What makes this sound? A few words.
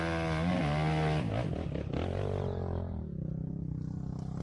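ATV engine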